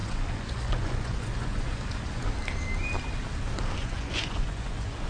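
Light rain falling outdoors onto leaves and water, an even hiss with scattered drop ticks, over a low, uneven rumble. A short high note sounds about two and a half seconds in.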